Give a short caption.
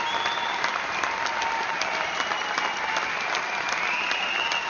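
Large theatre audience applauding steadily through a curtain call, a dense patter of many hands clapping, with a few long, wavering high tones over the clapping.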